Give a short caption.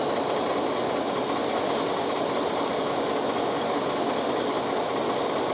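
Steady, even drone inside a city bus standing still at a stop.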